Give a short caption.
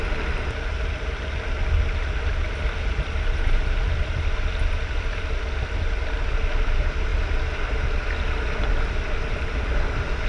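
Underwater sound of a large aquarium tank.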